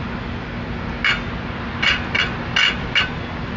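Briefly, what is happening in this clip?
Shallow stainless-steel bowl clinking under a calico cat's mouth as it laps and eats from it: several short clusters of quick, sharp metallic taps over a steady background hum.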